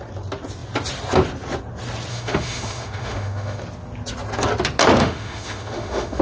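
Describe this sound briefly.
Plastic headlight and corner-lamp assembly of an early 1997 Ford F-150 being worked loose from its mount by hand.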